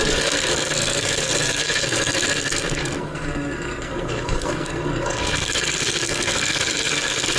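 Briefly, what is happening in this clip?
Merrow A-3DW-3 industrial overlock machine (late 1940s) running at a slow speed, overlocking and trimming four layers of oilcloth as its knife cuts the edge.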